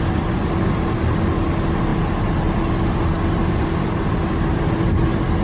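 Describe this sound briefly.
A car running, heard from inside the cabin: a steady low rumble with a faint even hum.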